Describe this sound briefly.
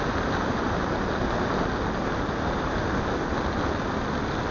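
Steady wind rush over the microphone of a camera riding on a flying radio-controlled model airplane.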